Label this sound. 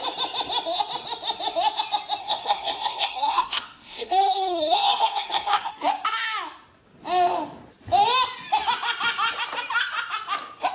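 baby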